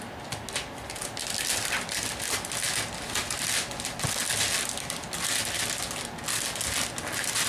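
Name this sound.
plastic wrap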